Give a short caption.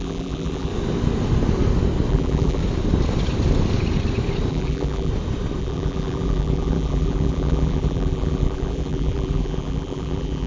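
Triumph Tiger 800's three-cylinder engine running on the move, its revs rising and falling through the bends, with wind rush on the microphone.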